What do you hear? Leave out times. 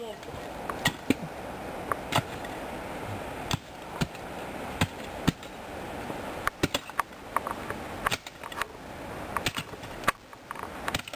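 A long-handled hand digging tool striking into soil and roots again and again, in irregular sharp hits with short pauses between.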